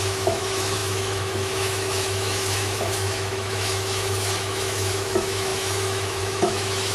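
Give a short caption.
Finely shredded green cabbage leaves sizzling in a nonstick pot as a wooden spatula stirs them, with a few sharp knocks of the spatula against the pot and a steady hum underneath.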